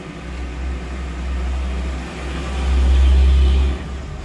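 Low rumble of a car driving, heard from inside the cabin. It swells over the first few seconds and drops off sharply about four seconds in.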